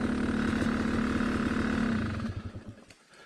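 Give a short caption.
Yamaha dirt bike engine idling steadily.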